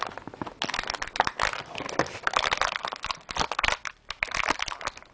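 Clear plastic packaging crinkling and crackling as hands rummage in it, a dense run of quick, irregular crackles.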